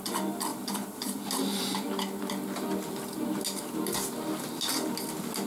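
Chopsticks clicking and scraping against a rice bowl as rice is scooped up and eaten, with irregular sharp ticks several times a second over a steady low hum.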